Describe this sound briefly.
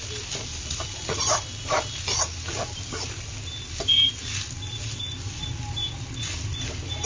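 Spatula scraping and knocking against a metal kadai as leftover rice is stir-fried, with a light sizzle underneath. The strokes come in irregular flurries over a steady low hum.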